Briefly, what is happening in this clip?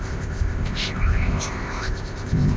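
Pencil lead scratching across paper in short sketching strokes, with a few sharp ticks, over a steady low hum.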